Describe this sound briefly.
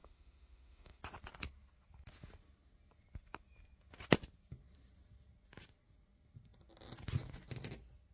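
Handling noise close to the microphone.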